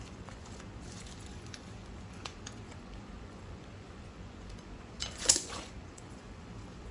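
Scattered small clicks and taps of slime-making materials being handled, with one short, louder crackly burst about five and a half seconds in.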